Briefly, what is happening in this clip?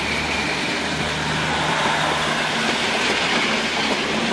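NS DE2 two-car diesel-electric train pulling out of the station and passing close by: a steady diesel engine drone with wheel clicks over the rails.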